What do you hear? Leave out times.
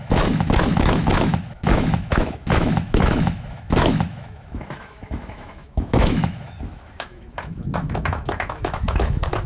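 Shotgun fired in rapid strings during a practical shotgun stage: dozens of sharp shots, many in quick pairs and runs.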